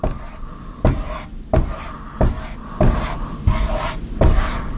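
Marker drawing small circles on a whiteboard, a short stroke about every two-thirds of a second.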